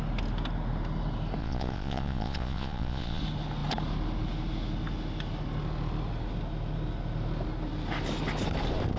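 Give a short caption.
Off-road 4x4's engine running steadily at low trail speed, heard from inside the cabin.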